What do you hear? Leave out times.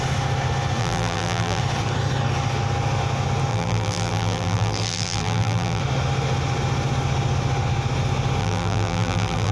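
Heavy SNTF diesel locomotives working as a freight train pulls out.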